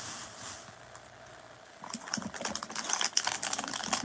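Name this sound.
plastic packaging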